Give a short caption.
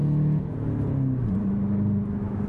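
Alfa Romeo Giulietta 1.6 JTDm2 four-cylinder turbodiesel with its electric exhaust bypass valve open, heard from inside the cabin while driving. The engine note climbs as the car accelerates and drops at each of several gear changes, with steadier cruising stretches in between.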